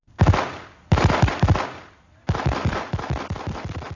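Fireworks going off: three bursts of rapid crackling pops, each dying away before the next.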